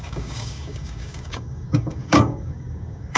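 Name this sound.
kitchen utensils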